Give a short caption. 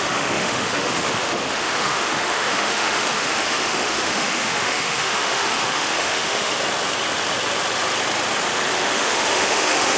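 Heavy road vehicles running, with a steady engine and road noise throughout.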